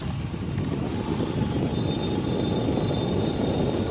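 Motorcycle riding along a rough, muddy dirt road: a steady low rumble of the engine mixed with wind buffeting the microphone.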